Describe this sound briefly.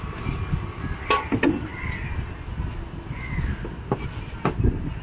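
A heavy knife chopping through a large fish on a wooden block, striking several sharp knocks at uneven intervals over steady background noise.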